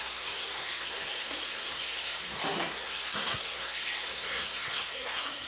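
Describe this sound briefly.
Wet spice masala sizzling in hot oil in an iron kadhai, a steady watery hiss.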